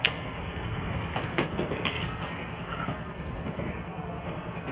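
Steady low rumble of outdoor work-site noise, with a few short sharp knocks: one about a quarter second in, two more around one and a half to two seconds in.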